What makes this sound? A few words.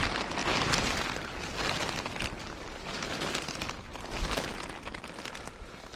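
wind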